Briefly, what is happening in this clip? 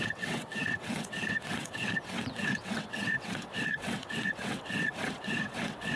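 Bow drill in use: the wooden spindle, spun back and forth by the bow's string, rubs and squeaks in the notch of the wooden hearth board.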